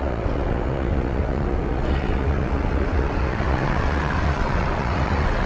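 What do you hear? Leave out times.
Road traffic rumbling steadily.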